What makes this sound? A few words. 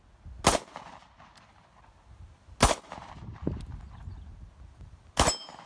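pistol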